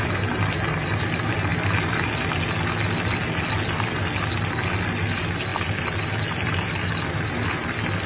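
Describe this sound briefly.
Breaded pork cutlets deep-frying in hot oil in a wok, a steady sizzle and crackle over a steady low hum.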